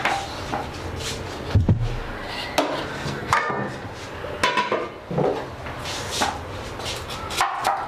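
Kitchen knife cutting vegetables on a cutting board: about ten irregular knocks of the blade on the board, a few with a brief ringing clink.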